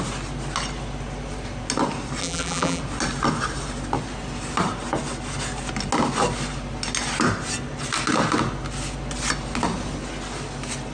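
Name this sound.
frying pan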